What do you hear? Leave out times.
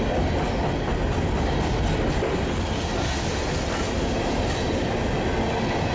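Norfolk Southern freight cars rolling past close by: steady noise of steel wheels on the rails, with frequent clicks as the wheels pass over the rail joints.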